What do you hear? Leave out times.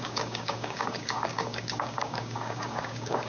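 Tabby cat eating dry kibble, a long, irregular run of small crisp crunches and chewing clicks, louder in short clusters now and then.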